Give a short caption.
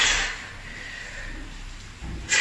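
A woman's hard, sharp breaths with the effort of single-leg pistol squats.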